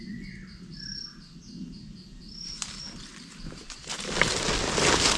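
Forest sounds: a high insect call pulsing about four times a second, with a few faint bird chirps, for the first three seconds. Then louder rustling of footsteps through dry leaves and undergrowth for about a second and a half.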